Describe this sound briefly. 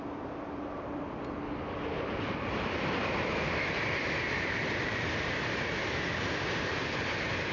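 N700-series Tokaido Shinkansen trains passing at high speed on a viaduct.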